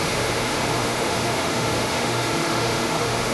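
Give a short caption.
Steady, loud industrial machinery drone with several constant hum tones inside a steel ship compartment, unchanging throughout.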